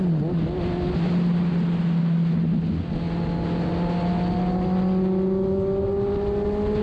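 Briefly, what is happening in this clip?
Kawasaki Z1000's inline-four engine heard from the rider's seat, accelerating hard with its pitch climbing, broken by several brief dips where the rider shifts gear or rolls off the throttle. Wind rushes steadily underneath.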